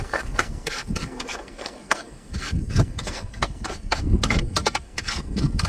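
Irregular sharp crackles and clicks from a pan of food frying over a wood fire as a metal spoon works it, over a low rumble.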